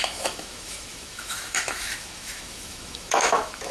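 Light clicks of glass spice jars being handled, then a louder clunk of a jar on the countertop a little past three seconds in.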